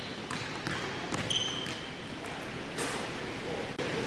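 A basketball dribbled on a hardwood gym floor, with irregular bounces and short sneaker squeaks over a steady gym background.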